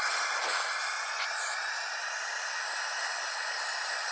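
Handheld propane torch running at full flow, a constant rushing hiss, as its flame is played into the wood in a smoker's firebox to light the fire.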